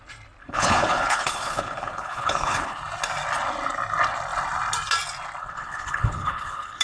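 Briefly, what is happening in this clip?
Metal clinks against a stainless steel cooking pot.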